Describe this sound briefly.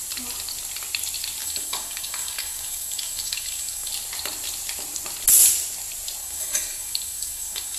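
Chicken pieces deep-frying in oil in a metal wok, a steady sizzle.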